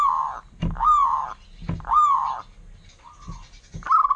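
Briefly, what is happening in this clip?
Zebra dove (perkutut) singing.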